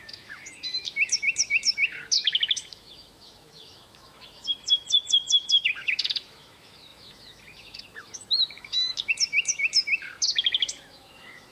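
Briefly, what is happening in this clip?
Common nightingale singing.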